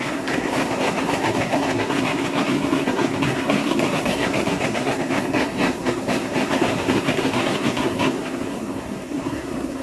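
Handheld gas torch burning with a steady hissing rush as its flame is played over wet acrylic paint, a little quieter for the last second or so.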